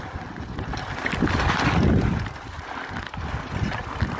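Mountain bike rolling fast down a dirt forest trail: tyres rumbling over the ground with wind on the microphone, and a few short rattles from the bike about one and a half seconds in.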